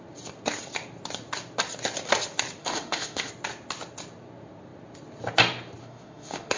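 A deck of tarot cards being shuffled by hand: a quick run of clicks for about three and a half seconds, then one louder snap about five and a half seconds in and a few more clicks near the end.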